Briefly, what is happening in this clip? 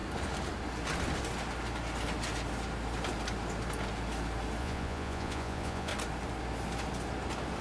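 Cabin sound inside a 2002 MCI D4000 coach under way: its Detroit Diesel Series 60 diesel gives a steady low hum, with road noise and frequent short clicks and rattles from the interior.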